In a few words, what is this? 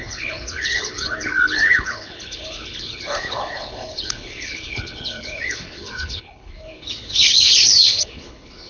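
bird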